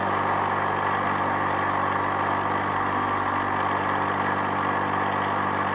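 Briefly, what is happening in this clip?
Lawn-Boy two-stroke mower engine running steadily.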